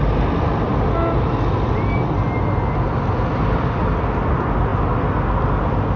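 Steady outdoor rumble and hiss from a busy harbour, with one short, faint boat-horn toot about a second in.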